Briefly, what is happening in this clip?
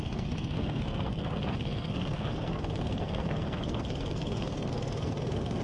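Motorcycle engine running steadily at road speed, with wind rushing over the microphone.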